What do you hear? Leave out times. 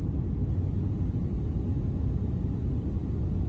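Steady low cabin rumble inside an Airbus A320 on approach: engine noise and airflow over the wing with its flaps extended, an even roar weighted to the low end.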